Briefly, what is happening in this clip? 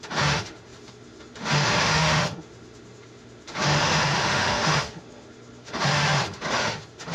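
Industrial overlock sewing machine stitching fabric in stop-start runs.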